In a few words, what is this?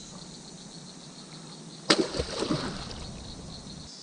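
splash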